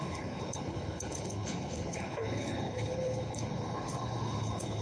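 Scissors cutting through a cotton T-shirt's knit fabric: faint, scattered snips and clicks of the blades, the clearest about two and a half seconds in.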